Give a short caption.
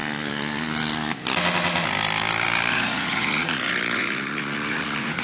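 Racing quad bike engines revving hard, the pitch climbing, dropping and climbing again over and over as the riders accelerate and shift through the gears.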